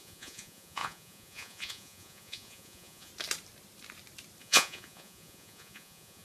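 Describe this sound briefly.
Hands kneading soft Fimo Kids polymer clay on a glass tabletop.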